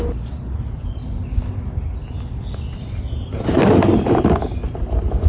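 Dry kindling sticks clattering against each other and a plastic tub as they are tipped and handled, loudest about three and a half seconds in, with a few smaller knocks near the end. Birds chirp faintly in the background.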